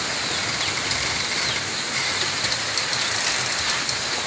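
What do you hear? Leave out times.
Wind rustling a bamboo grove.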